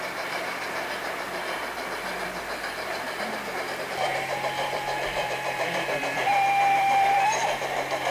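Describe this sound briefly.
Garden-scale model train running on outdoor track.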